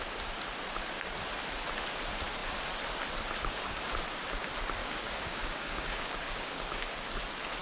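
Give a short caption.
Steady rush of a mountain stream.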